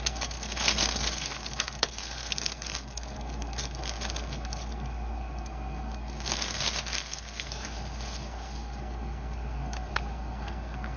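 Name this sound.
CD packaging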